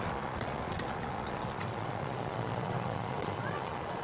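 A few sharp knocks, two louder ones about three seconds apart, over a steady low outdoor hum.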